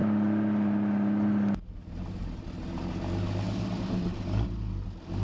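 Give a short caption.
Vehicle engine running with a steady low drone, heard from the open back of a truck carrying passengers and boxes.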